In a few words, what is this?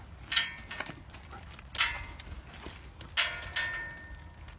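metal gate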